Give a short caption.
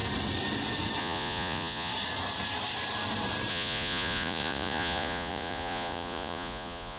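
Airbus A320neo's twin CFM LEAP-1A turbofans at takeoff thrust as the airliner accelerates down the runway.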